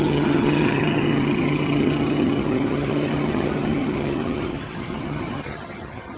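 A motor vehicle's engine running close by amid street noise, a steady low hum that fades slowly. It drops off abruptly about five and a half seconds in, leaving a quieter background.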